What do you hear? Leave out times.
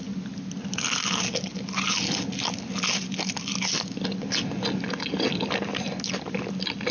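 Chewing and crunching of a flaky-crusted Jamaican beef patty: a steady run of small crisp crackles of pastry.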